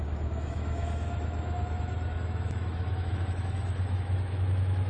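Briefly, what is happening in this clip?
V/Line A class diesel-electric locomotive running: a loud, steady, deep engine drone.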